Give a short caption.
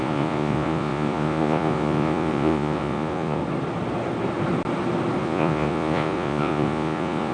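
Running noise inside a 485 series electric train car: steady wheel-on-rail rumble with occasional rail-joint clicks as it approaches a station.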